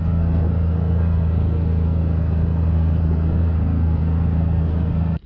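Side-by-side utility vehicle's engine running at a steady speed, heard from inside the open cab, with a steady low drone and road and wind noise. It stops abruptly near the end, leaving quiet outdoor background.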